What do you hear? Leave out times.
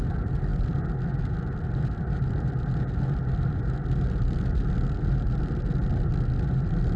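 Steady wind rush and road noise on a bicycle-mounted camera's microphone while riding at speed, a constant low rumble.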